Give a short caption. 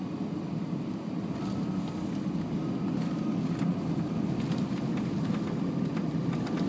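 Airbus A320 touching down and rolling out, heard from a cabin window seat behind the wing: a steady rumble of engines, airflow and wheels.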